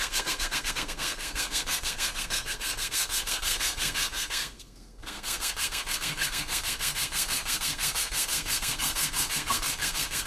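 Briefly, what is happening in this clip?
Hand sanding block with sandpaper rubbing back and forth along the edge of a PVC trim board, in quick, even rasping strokes.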